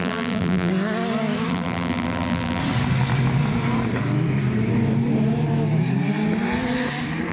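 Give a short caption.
Several 4-litre-class autocross cars racing on a dirt track, their engines revving up and down through the gears and overlapping.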